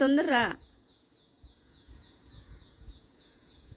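A dog gives a short, loud 'talking' vocalization with a wavering, sliding pitch, under a second long, a greeting given on cue. After it a faint high chirping trill, about seven chirps a second, runs through the rest.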